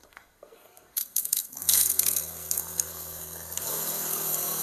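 Battery-powered knapsack sprayer's electric pump switched on with a few clicks, then running with a steady hum while the spray gun hisses out a jet of water. Only one of the sprayer's two pump motors is running.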